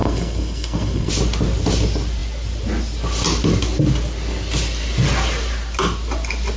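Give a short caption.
Light clicks and knocks against the panels of a flat-pack wardrobe frame as shelf support pins are pushed into their holes and a screwdriver is handled.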